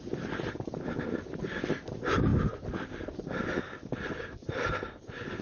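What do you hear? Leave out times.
Heavy panting of a trekker climbing through snow at high altitude.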